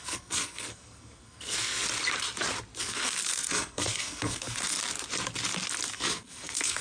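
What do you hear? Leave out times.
Hands pressing and squishing thick slime in a bowl, giving dense crackling and popping made of many small crisp clicks.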